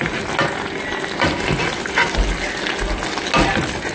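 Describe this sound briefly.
A pot of paksiw na bangus (milkfish stewed in vinegar) simmering and sizzling in an uncovered saucepan.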